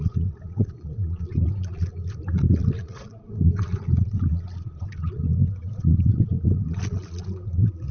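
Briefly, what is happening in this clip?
Water lapping and sloshing against the hull of a small wooden boat in irregular surges.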